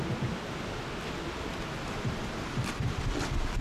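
Steady rushing outdoor noise with no words. Near the end come a few light knocks and a low rumble, as long bundles of steel framing are carried close past.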